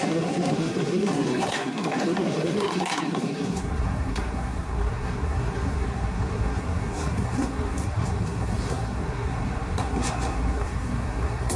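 Small metal clicks and taps of a screwdriver, screws and a sheet-metal A/C condenser panel being handled and fastened. A steady low rumble sets in about four seconds in and carries on under the clicks.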